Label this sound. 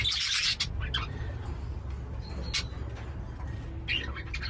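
budgerigar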